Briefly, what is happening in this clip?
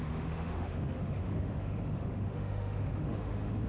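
Open-air truck's engine running steadily while climbing a hill road, with road and wind noise.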